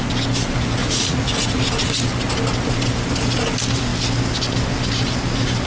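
Black marker writing on paper: faint, short scratchy strokes as letters are written, over a steady low hum.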